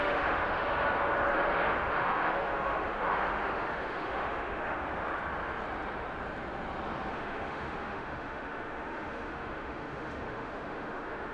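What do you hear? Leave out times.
Boeing 787-9 airliner's twin turbofan engines at takeoff thrust through the takeoff roll and lift-off: steady jet noise with a whine that slowly falls in pitch as the aircraft passes.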